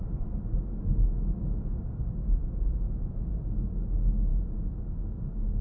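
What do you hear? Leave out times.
Car driving on a city road: a steady low rumble of tyres and engine.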